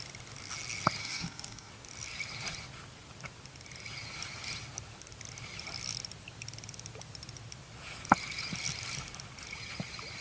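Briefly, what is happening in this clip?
Shimano Biomaster spinning reel being wound in short bursts with pauses, bringing a lure back in, with a few sharp clicks along the way.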